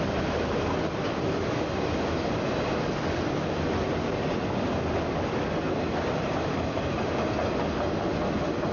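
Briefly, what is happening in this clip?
Autorack freight cars rolling past: a steady, loud rumble of steel wheels on rail.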